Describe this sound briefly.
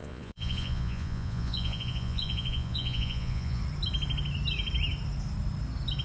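Outdoor ambience.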